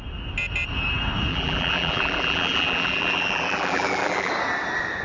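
Boeing B-52H Stratofortress passing low overhead on approach: the roar of its eight TF33 turbofan engines with a high whine that drops steadily in pitch from about three and a half seconds in as the bomber goes past.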